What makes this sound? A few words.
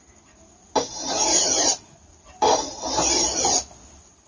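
knife sharpening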